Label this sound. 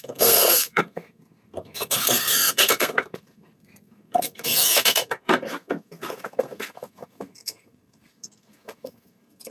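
cordless drill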